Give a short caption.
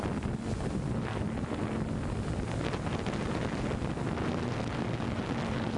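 DJI F550 hexacopter's six electric motors and propellers droning steadily in flight, a constant low hum whose pitch shifts only slightly, heard from the camera on the frame with wind rushing over the microphone.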